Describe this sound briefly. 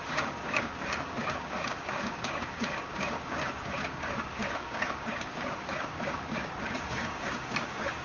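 Stepper motors of a gantry CNC machine whirring as it moves a pen along the lines of a kanji drawing on paper, the tone shifting constantly as the axes change direction, with many small clicks.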